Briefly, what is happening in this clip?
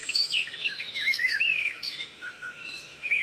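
Small birds singing and chirping, several overlapping at once, in busy bursts with short lulls between them.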